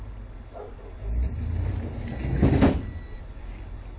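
Delivery truck's engine running as the truck pulls away, the rumble swelling about a second in, with one loud, brief burst of sound near three quarters of the way through.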